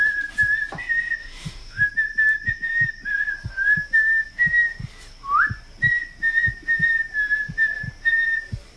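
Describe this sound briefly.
A person whistling a slow, wandering tune in short phrases, now and then sliding up into a note, over faint low knocks.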